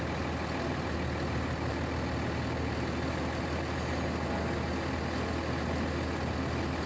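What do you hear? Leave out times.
The Cummins ISC inline-six diesel of a 1999 NovaBus RTS transit bus, heard from inside the bus, running with a steady low drone.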